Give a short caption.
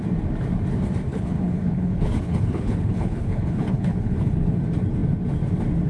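Steady low rumble inside the cabin of an Airbus A330 rolling along the runway after landing.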